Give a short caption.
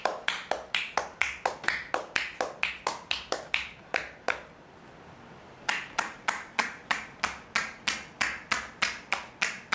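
Percussive massage on a bare back.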